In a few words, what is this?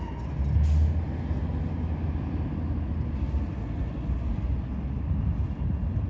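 fire engine siren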